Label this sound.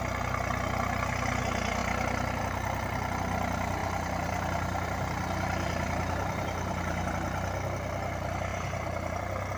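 tractor engine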